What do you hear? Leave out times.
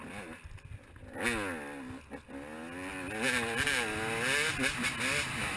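KTM 200 XC-W two-stroke dirt bike engine revving under riding load, its pitch climbing and dropping again and again as the rider accelerates and shifts through the turns.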